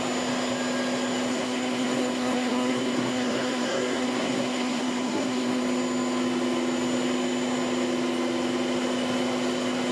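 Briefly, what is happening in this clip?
Haas VF2 vertical machining center running a cut: a steady spindle whine over the hiss of coolant spraying inside the enclosure.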